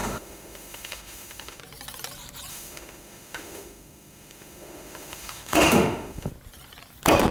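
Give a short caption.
A traditional bow being shot.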